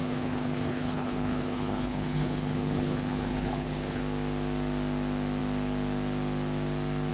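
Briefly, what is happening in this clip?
Steady electrical hum made of several held tones over a constant hiss, with nothing else happening: the background noise of a silent ciné film transfer that has no recorded sound of its own.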